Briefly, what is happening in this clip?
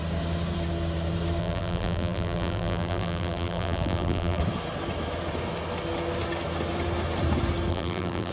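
Heavy diesel engine of earthmoving machinery running steadily.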